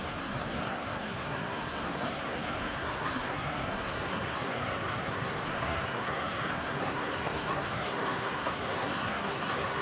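Shallow spring-fed stream running over stones, with a small cascade spilling from a stone wall into a pool: a steady rush of water that grows slightly louder.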